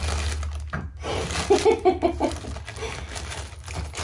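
Cellophane gift bag crinkling and rustling as a capuchin monkey pulls a present out of it, with irregular crackles. A short run of brief pitched calls comes about two seconds in.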